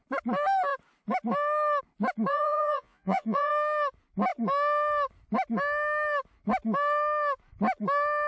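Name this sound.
goose call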